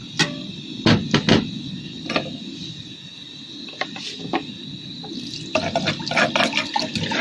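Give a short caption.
A few knocks and clinks.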